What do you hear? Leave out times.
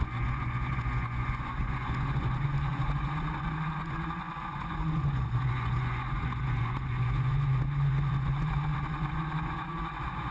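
Comer cadet kart's small two-stroke single-cylinder engine, heard onboard at racing speed. Its note climbs steadily as the kart accelerates and drops each time it slows for a corner, several times over.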